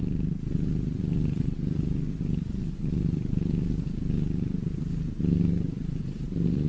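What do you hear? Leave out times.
Domestic cat purring: a steady low rumble with a gentle, regular pulse.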